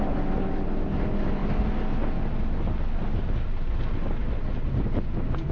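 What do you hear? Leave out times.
Car engine heard from onboard, rising in pitch several times as it accelerates through the revs, under heavy wind buffeting on the microphone.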